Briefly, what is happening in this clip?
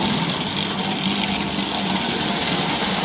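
Prewar Lionel O gauge electric locomotive running on three-rail tinplate track: a steady whirring motor and a rumble of wheels on the rails, swelling as the train passes close.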